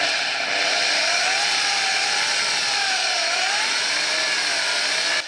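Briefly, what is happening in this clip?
Electric drill with a 3.5 mm bit boring through the plastic handle of a disposable razor, the motor whine wavering up and down in pitch as the bit bites.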